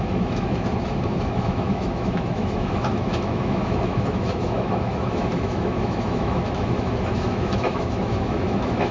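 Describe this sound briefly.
Czech Railways class 854 diesel railcar running along the line, heard from the driver's cab: a steady diesel engine hum with wheels clicking over rail joints.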